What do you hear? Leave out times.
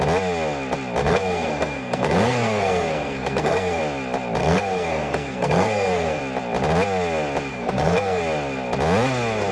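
Honda CR250M Elsinore's 250 cc two-stroke single-cylinder engine running.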